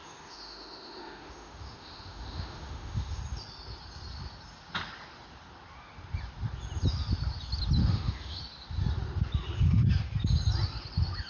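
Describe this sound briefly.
Small birds singing and calling from the trees, short high chirps and trills overlapping throughout.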